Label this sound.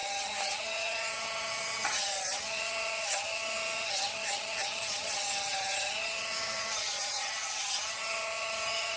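nail grinder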